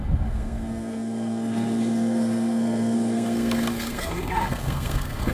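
Boat engine running at a steady hum, then people's voices starting near the end.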